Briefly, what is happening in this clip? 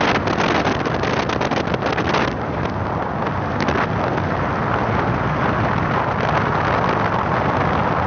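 Wind rushing and buffeting over the microphone of a motorcycle ridden fast, with the bike's running noise buried underneath.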